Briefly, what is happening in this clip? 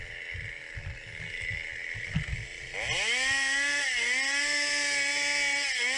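Stihl 021 two-stroke chainsaw idling.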